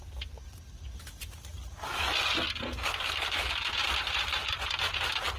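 Peanuts poured from a plastic bottle onto a metal tray, a dense rattle of many small hits on the steel that starts about two seconds in and keeps going.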